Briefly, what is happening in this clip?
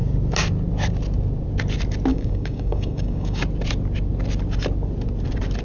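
Cardboard and paper packaging of a smartphone box being handled: scattered clicks, taps and rustles as a white card tray and paper inserts are opened and pulled apart, over a low steady hum.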